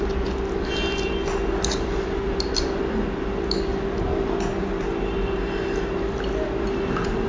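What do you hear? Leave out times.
Wet handling of a raw geoduck over a glass bowl of water as the skin is peeled off its siphon: small squishes and scattered light clicks.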